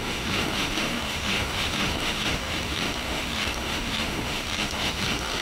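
Small reel on a short ice-fishing rod being wound by hand: a faint whirring that pulses about twice a second.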